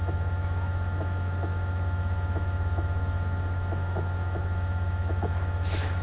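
Steady electrical hum with a stack of overtones, under faint regular ticks about twice a second; a brief hiss about six seconds in.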